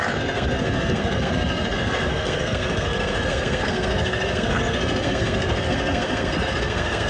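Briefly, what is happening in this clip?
A machine running steadily.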